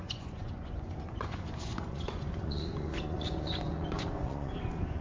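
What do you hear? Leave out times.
Outdoor tennis court sounds: scattered sharp taps and knocks from play on the hard court over a steady low wind rumble on the microphone, with a few short high bird chirps.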